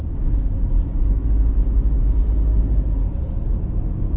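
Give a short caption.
A car being driven: its steady low rumble of road and engine noise, picked up by an in-car camera.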